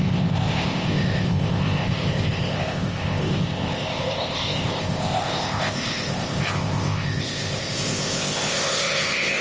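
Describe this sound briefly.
Banger racing cars' engines running hard on a dirt-and-tarmac oval, a loud continuous rumble with repeated rising revs as the cars accelerate.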